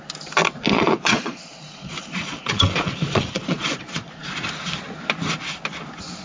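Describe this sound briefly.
Irregular knocks, clicks and rattles of hands and tools working the air intake and its hose clamps loose in a pickup truck's engine bay.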